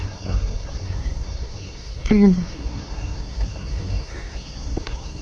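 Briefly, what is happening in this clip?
Crickets chirping in a steady, even rhythm over a constant insect hiss.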